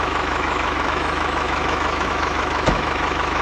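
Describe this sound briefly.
Diesel tractor engine running steadily with a fast low knocking beat.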